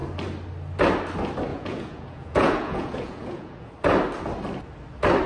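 Five hard elbow strikes (empi) on a home-built wooden makiwara striking post, one about every second and a half, each a heavy thud with a short ring after it. The post is cold and hard, like hitting a brick.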